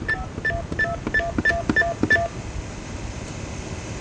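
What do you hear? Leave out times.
Telephone dial tone cutting off as about a dozen touch-tone (DTMF) digits are dialled in quick succession.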